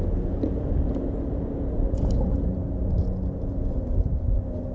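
Steady low rumble of road traffic crossing the bridge overhead, with a faint steady engine hum.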